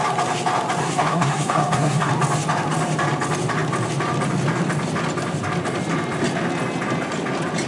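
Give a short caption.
Miniature steam locomotive working, with rhythmic exhaust beats and hissing steam.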